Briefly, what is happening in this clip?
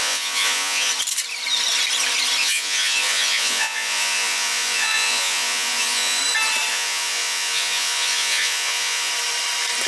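A sock-covered trim iron rubbed over heat-shrink model-airplane covering film.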